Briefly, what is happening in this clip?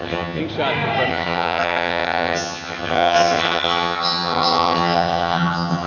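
Basketball game sounds in a gym: a ball bouncing on the hardwood court, with scattered voices of players and spectators in the hall.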